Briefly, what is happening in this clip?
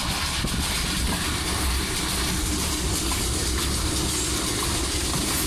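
Moving passenger train heard from inside a coach: a steady rumble of wheels on the track with the clickety-clack of rail joints.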